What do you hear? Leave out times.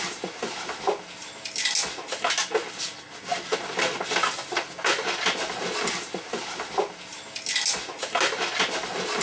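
Irregular clicks, knocks and light clatter, like small objects being handled and set down.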